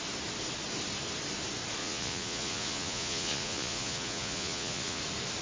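Steady, even hiss of background room noise, with a faint tick about three and a half seconds in.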